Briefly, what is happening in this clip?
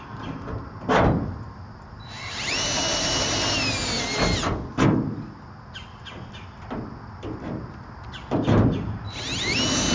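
Cordless drill boring through the sheet-metal trunk lid of a 1973 Plymouth Road Runner. It gives a long run of steady whine that climbs in pitch as it spins up.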